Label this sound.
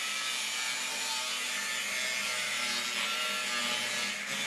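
angle grinder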